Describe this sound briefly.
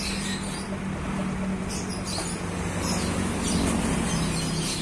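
Steady motor hum, with birds chirping in short high calls over it.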